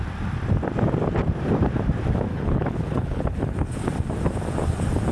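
Wind buffeting the microphone of a racing bicycle's onboard camera at speed: a steady low rumble, with scattered small clicks and knocks from the bike over the road.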